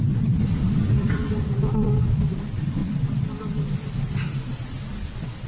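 Insects buzzing in a high, even drone, in two stretches: a short one at the start and a longer one of about three seconds from midway. Beneath it is a low rumble that slowly fades.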